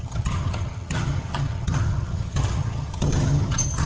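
A basketball bouncing on a hardwood gym floor, irregular knocks about every half second, with players' running footsteps under it. A short high squeak comes near the end.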